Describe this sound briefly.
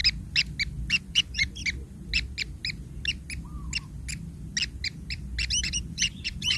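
Kingfisher nestlings calling in a rapid, continuous stream of short, high chirps, with a few lower calls among them. A low rumble runs underneath, and there is a dull thump late on.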